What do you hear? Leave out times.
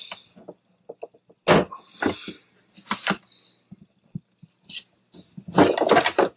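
Hands handling hard plastic parts of a radio-controlled model truck: irregular clicks, knocks and rubbing as the clear plastic top of its chassis box is worked loose and lifted.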